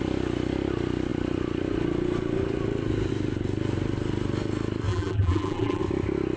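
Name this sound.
motorcycle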